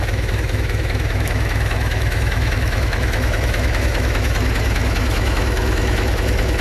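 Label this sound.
tractor engine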